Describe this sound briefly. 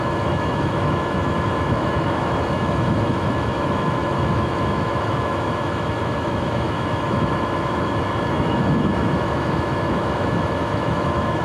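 Sur-Ron X electric dirt bike under way, its motor and belt drive giving a steady high whine of several tones, with wind buffeting the microphone.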